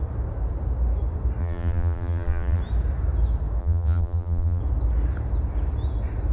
Tartu linna asutus Kalmistu, Kalmistu, Tartu, Estonia - Crows and Ravens in raveyard
Crows are chasing ravens in Tartu Raadi graveyard. ORTF 2xMKH8040